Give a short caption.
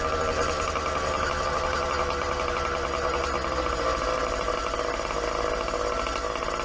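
YD100 motorized bicycle engine running while riding.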